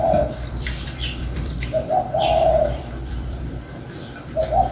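A dove cooing: a low, hummed phrase of about a second, a short note running into a longer one, repeated about every two and a half seconds.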